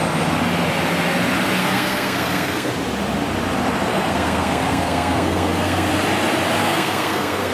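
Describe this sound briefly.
Heavy fire engines driving past with their diesel engines running, over steady road traffic noise.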